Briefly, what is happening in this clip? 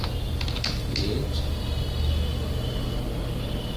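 Computer keyboard typing: runs of quick keystrokes broken by short pauses, over a steady low hum.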